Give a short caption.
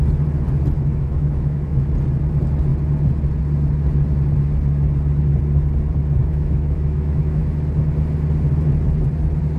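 Mitsubishi Lancer Evolution's turbocharged four-cylinder engine droning steadily with tyre and road noise as the car drives along at an even pace.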